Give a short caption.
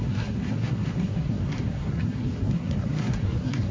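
Steady low rumble of engine and airflow noise inside the cabin of an Airbus A330-300 on final approach. A few faint ticks and rattles now and then.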